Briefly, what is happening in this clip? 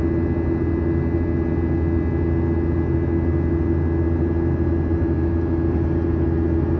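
Cabin sound of a Boeing 737-800 climbing after takeoff: the steady drone of its CFM56-7B turbofan engines, a low hum with a few thin whining tones above it and airflow noise beneath.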